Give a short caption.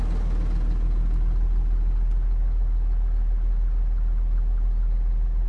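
Mercedes-Benz Atego 1218's four-cylinder diesel engine idling steadily, heard first from inside the cab.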